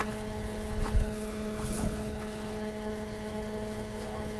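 A steady, unchanging hum with several higher tones stacked above it, with a couple of soft knocks about a second in.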